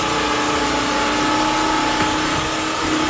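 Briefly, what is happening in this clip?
Bissell CrossWave Cordless Max wet-dry vacuum running steadily as it scrubs and sucks up a milk spill on a hardwood floor. Its motor whines at an even pitch under a hiss of suction.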